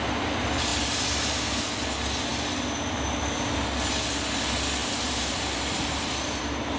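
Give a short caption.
A-Train diesel railcar of the KiHa 185 series rolling along a station platform and drawing to a stop, with a steady low engine hum and rail noise.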